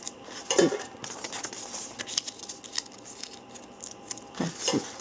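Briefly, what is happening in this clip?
Small paper lottery slips being folded and creased by hand.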